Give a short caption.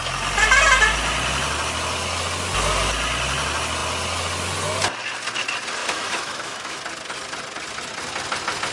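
Recorded truck engine running and revving.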